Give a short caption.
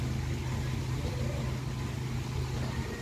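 A steady low hum of an engine or motor running at a constant speed, over an even rush of wind through the trees.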